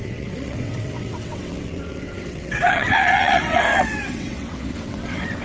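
A gamecock crows once, loud and a little over a second long, about three seconds in. Another rooster gives a fainter call near the end.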